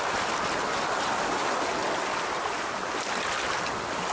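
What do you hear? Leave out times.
Waves washing on a shore.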